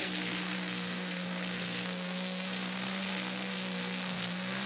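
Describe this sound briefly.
Small modified pulling tractor's diesel engine running flat out under full load as it drags the weight sled. The pitch holds steady.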